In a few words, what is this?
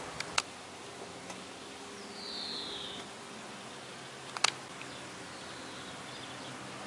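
bird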